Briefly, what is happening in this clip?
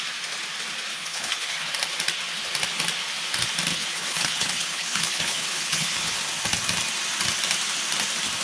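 KATO N-gauge E257 series 2000 model train running on track: a steady rattling hiss of wheels on rail with light clicking.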